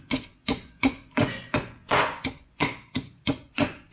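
Stone pestle pounding garlic and chili in a granite mortar: steady sharp knocks, about three a second.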